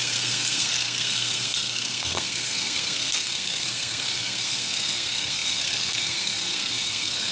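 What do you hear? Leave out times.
K'nex roller coaster model running: a steady whir of its motor and plastic chain lift with a faint low hum.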